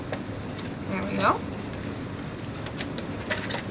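Light clicks and scrapes of a hand scoring tool and cardstock on a plastic Martha Stewart scoring board, with a run of clicks near the end as the card is lifted off. About one and a half seconds in comes a short rising hum from a voice, the loudest sound.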